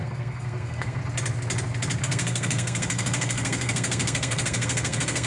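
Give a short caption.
Sharp top-loading automatic washing machine spinning with an empty tub: a steady motor hum under loud rattling and knocking as the wobbling tub hits the side of the cabinet.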